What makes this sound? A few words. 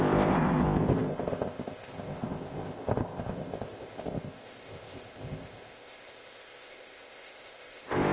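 thunderstorm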